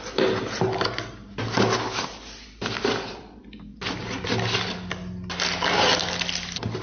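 Cardboard packaging being handled as a box is opened: its flaps are lifted and folded back, giving a series of short rustling and scraping sounds.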